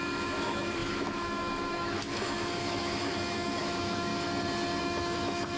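Shop vacuum running steadily with a constant motor whine, its hose nozzle sucking up debris from a wooden floor. A couple of brief clicks come as bits of debris go up the hose.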